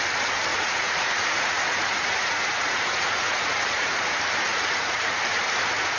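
Audience in a large hall applauding steadily, a dense even patter of many hands clapping.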